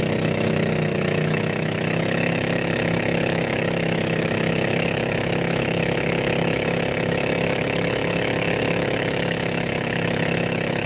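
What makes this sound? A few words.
boat engine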